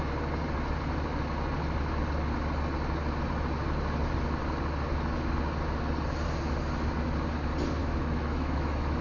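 Scania truck's diesel engine running steadily at a constant low hum, with a brief hiss about six seconds in.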